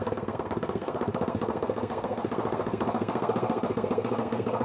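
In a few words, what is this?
motorcycle engine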